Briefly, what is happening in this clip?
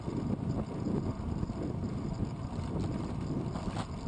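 Wind buffeting the microphone of a bicycle-mounted GoPro Hero 2 while riding, a steady low rumble that swells and eases with speed, with road and traffic noise underneath.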